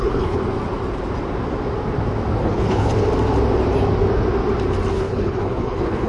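Steady low engine drone with a constant hum.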